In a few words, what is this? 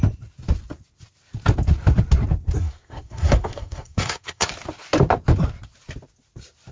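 handling objects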